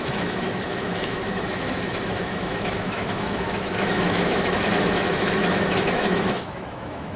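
Steady hum and background noise of an airport terminal, with a faint machine-like drone. It grows louder for a couple of seconds from about halfway in, then drops off sharply near the end.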